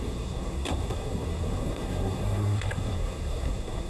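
Car driving, heard from inside the cabin: a steady low engine and road rumble that swells slightly near three seconds in, with two sharp clicks, about a second in and near the three-second mark.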